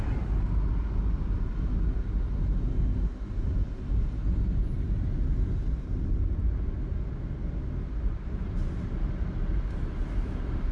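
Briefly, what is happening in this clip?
Car driving through city traffic, heard from inside the cabin: a steady low rumble of engine and tyre noise.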